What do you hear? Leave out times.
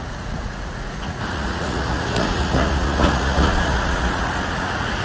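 Road traffic.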